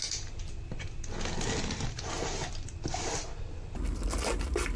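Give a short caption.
A plastic-wrapped cardboard parcel being slit open with a box cutter and unwrapped: the clear plastic wrap and tape tear and crackle in a dense run of sharp crackles.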